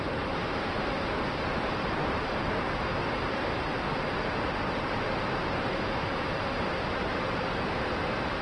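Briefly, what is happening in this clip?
Steady loud rush of airflow over the onboard camera of a small foam RC plane in flight, with a faint steady hum from its electric motor and propeller underneath.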